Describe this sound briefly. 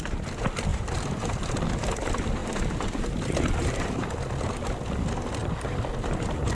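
Mountain bike riding over sandstone slickrock: heavy wind buffeting on the microphone, with tyres rumbling over the rock and frequent small clicks and rattles from the bike.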